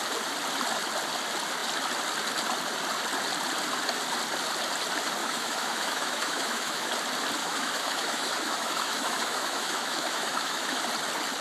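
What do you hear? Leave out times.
Shallow rocky stream rushing over stones, a steady even rush of water.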